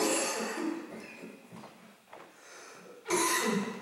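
A man coughing hard into his hand: a loud bout of coughs right at the start, softer coughs after it, and another loud bout near the end. It is a staged coughing fit, acted out as the chronic cough of cystic fibrosis.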